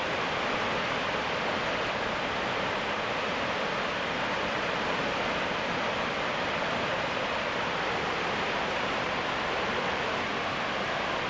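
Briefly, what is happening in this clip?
The Merced River pouring over Nevada Fall and rushing down the rocky cascade below it: a steady, unbroken rush of falling water.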